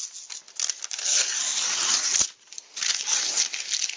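Protective plastic film being peeled off a round plastic light-fixture diffuser, crackling and crinkling in two long stretches with a short break and a sharp click near the middle.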